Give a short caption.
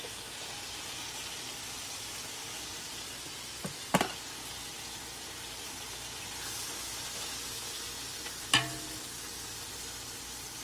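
Hot oil sizzling steadily as seared chicken breasts are laid into an oiled pan, with a few sharp clicks against the pan.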